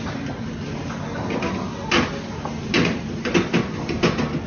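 Wooden spatula knocking and scraping against a steel frying pan while stirring rice. There are about five sharp knocks in the second half over a steady kitchen background noise.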